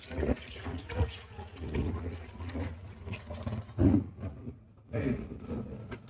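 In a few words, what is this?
liquid pouring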